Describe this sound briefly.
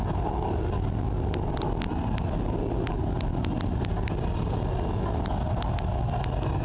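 F-16 Fighting Falcon jet flying overhead: loud, steady jet engine noise that does not let up.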